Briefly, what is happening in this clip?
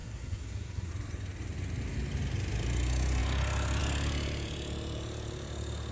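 Street traffic: a steady low engine rumble.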